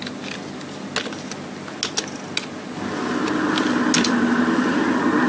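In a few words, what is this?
keyboard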